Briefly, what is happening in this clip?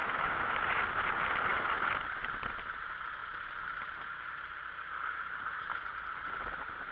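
A car driving along.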